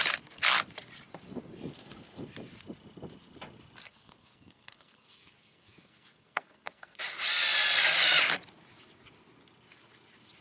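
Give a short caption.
Cordless drill/driver spinning in short runs to drive the screws of a license plate lamp housing.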